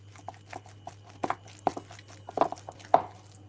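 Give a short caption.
Boiled potatoes being mashed and stirred in a steel bowl: irregular soft squishes with sharp clicks and knocks against the metal, a few of them louder. A steady low hum runs underneath.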